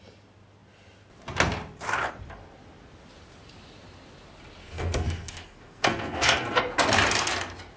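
A window and its wooden louvred shutters being unlatched and opened by hand: two sharp rattles about a second in, a dull knock a little past halfway, then a longer run of rattling and knocks near the end.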